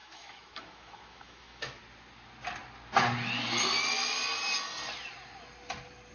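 Power miter saw: a few light knocks as it is handled, then its motor starts suddenly about three seconds in, rising in pitch as the blade spins up. It runs for about two seconds, then winds down with a falling whine.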